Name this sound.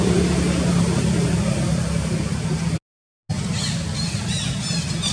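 ambient noise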